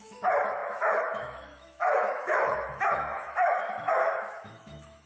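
A dog barking: about eight sharp barks, spaced roughly half a second to a second apart.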